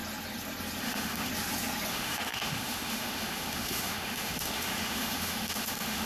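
Steady low background hiss with a few faint handling clicks, and a brief louder rustle and tap about two and a half seconds in as a plastic carrot-shaped pen is set down among the gifts.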